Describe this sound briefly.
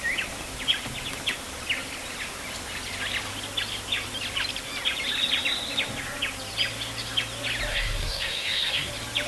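A chorus of wild birds: many quick chirps and trills.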